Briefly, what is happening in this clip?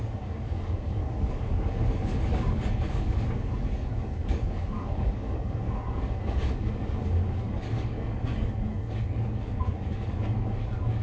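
Hakodate City Transportation Bureau type 8000 tram running along the street track, heard from inside the car: a steady low rumble of wheels on rails with scattered clicks.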